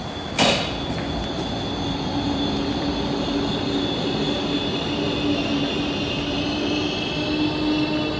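A sharp knock about half a second in, then a steady mechanical hum with a low tone and a high whine that sets in and holds: a funicular car and its rail machinery running at the station.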